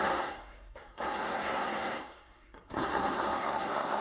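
Ratchet and socket being worked on the wheel nut of a child's electric ride-on toy car, giving three runs of rapid mechanical whirring, with short breaks about a second and nearly three seconds in.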